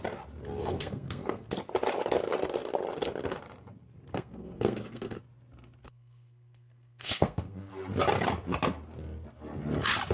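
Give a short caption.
Two Beyblade Burst tops, Dusk Balkesh and Right Artemis, spinning in a plastic stadium. They make a scraping whir broken by rapid clacking as they strike each other and the stadium wall. The clacking comes in dense flurries.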